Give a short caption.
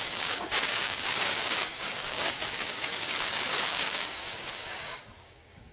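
Pressurized R-410A refrigerant hissing out loudly at a mini-split's service port as the charging hose is unscrewed.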